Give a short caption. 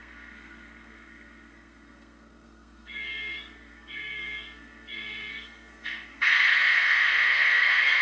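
Air-horn sound from the SoundTraxx Tsunami decoder of an HO-scale Athearn Genesis SD70ACE model diesel, played through its small onboard speaker: a faint steady hum.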